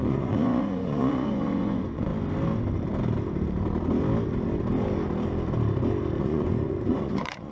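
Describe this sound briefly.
GasGas dirt bike engine being ridden, revving up and down over and over, its pitch repeatedly rising and falling.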